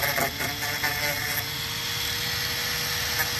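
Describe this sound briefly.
Handheld electric power tool cutting, its motor whine dipping and rising in pitch as it bears into the cut, over a hiss of cutting noise.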